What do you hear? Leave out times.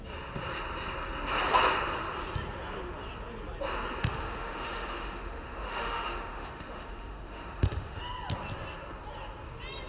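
Volleyball players shouting and calling to each other during play on a sand court, with several sharp slaps of hands hitting the ball.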